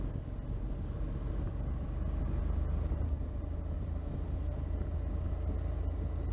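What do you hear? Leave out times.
Motorcycle on the move at road speed: its engine running steadily under a low wind rumble on the bike-mounted camera's microphone.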